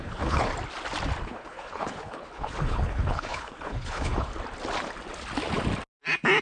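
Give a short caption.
Ducks quacking over wind buffeting the microphone.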